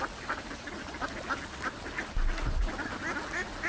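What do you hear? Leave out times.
Waterfowl calling.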